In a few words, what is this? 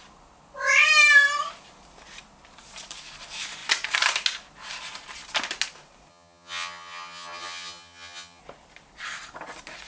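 book pages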